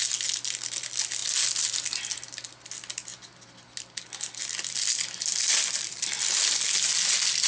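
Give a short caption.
Clear plastic wrapper crinkling and crumpling in the hands as a small vinyl figure is unwrapped.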